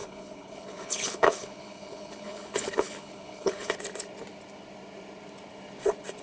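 Nylon cable tie being pushed through holes in a thermocol foam fuselage and handled: scattered short plastic clicks and scrapes in a few small clusters.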